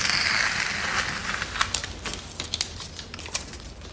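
Blue painter's tape being peeled off paper: a tearing rasp that falls in pitch over the first second or so, then fainter crinkling and small clicks as the strip is handled.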